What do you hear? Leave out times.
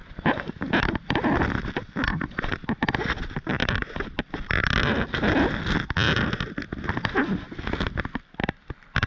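Wind buffeting an action camera's microphone, mixed with water splashing around feet wading beside a kayak in a shallow, rocky river. It goes in irregular gusts.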